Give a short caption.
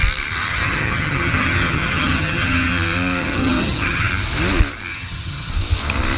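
Motocross bike engine at race speed, revs rising and falling repeatedly as the rider throttles and shifts, over a heavy rushing noise from riding.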